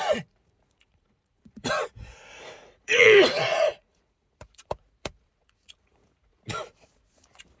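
A man coughing hard into his fist after a hit of THCA. One cough at the start, another about two seconds in, and a longer, harsh coughing burst around three to four seconds in, then a few faint clicks.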